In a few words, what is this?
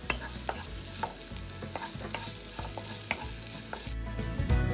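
frying garlic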